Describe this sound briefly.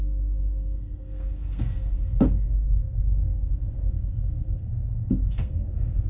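Inside the cab of an NS VIRM electric train: a low steady rumble with a few scattered clicks and knocks.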